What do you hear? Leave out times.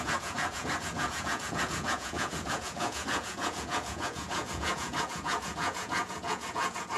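Hand saw cutting through a split cedar ski blank in quick, regular strokes.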